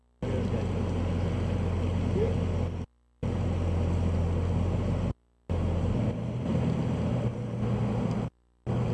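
Floodwater rushing steadily over rocks and a washed-out road, with a heavy low rumble, broken by several abrupt silent gaps of a fraction of a second.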